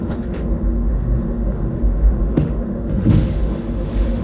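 Hands pressing and scraping kinetic sand into a plastic cup mould in a plastic tray, giving a few light clicks and a soft knock a little past three seconds in, over a steady low hum.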